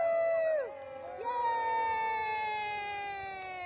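Several people whooping long, drawn-out "woo" calls that overlap, each held for a second or more and slowly falling in pitch; one call breaks off about a second in and a new, higher one rises soon after and fades toward the end.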